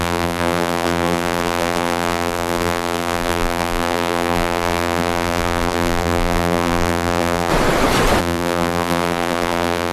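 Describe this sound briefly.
Small sea waves breaking and washing up a sandy beach.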